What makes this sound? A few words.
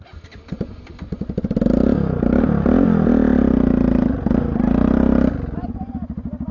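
motorcycle engine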